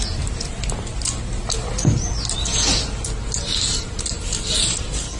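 Fingers scraping and wiping wet garlic paste off a stone grinding slab (sil-batta), making small scratchy scrapes and clicks, with one dull stone knock about one and a half seconds in as the stone muller is set down on the slab.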